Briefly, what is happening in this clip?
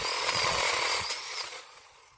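Power saw cutting tree branches in six short bursts, its motor whine rising and falling within each cut and dropping away in the pauses between.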